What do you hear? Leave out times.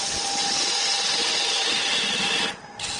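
A hand-held turning chisel cutting a spinning wooden blank on a wood lathe.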